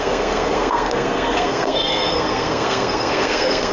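Metal spoon stirring a paneer and sauce mixture in a steel bowl, with a few light clinks against the bowl over a steady background hum.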